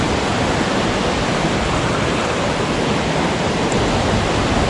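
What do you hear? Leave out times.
Creek water rushing steadily over rocks, an even, unbroken hiss.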